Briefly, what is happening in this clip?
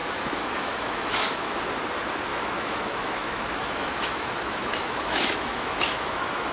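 Insects chirping steadily in a high, rapidly pulsing trill over faint outdoor background noise.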